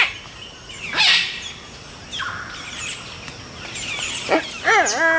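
Palm cockatoo calls: a series of loud whistled and harsh notes, the loudest about a second in, ending in a dipping note that leads into a held whistle near the end.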